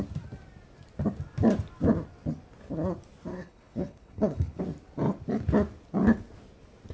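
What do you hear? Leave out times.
Pembroke Welsh Corgi puppy barking at a hand in play, short high calls in quick runs with brief pauses between them.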